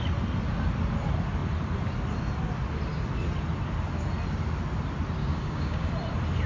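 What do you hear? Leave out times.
Outdoor ambience: a steady low rumble.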